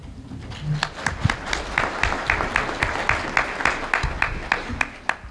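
Audience applauding, with one person's claps close to the microphone standing out as sharp, even claps at about four a second. It starts about half a second in and dies away about five seconds in.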